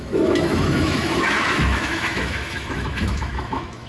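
A toilet flushing: a loud rush of water that starts just after the beginning, peaks about halfway through and dies away toward the end.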